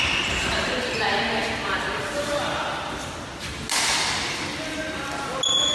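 A single sharp smack of a badminton racket hitting a shuttlecock about four seconds in, ringing on in a large hall, with indistinct voices before it and a brief high squeak near the end.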